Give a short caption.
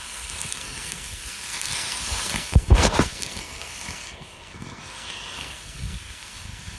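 Hand-held Roman candle hissing as its charge burns.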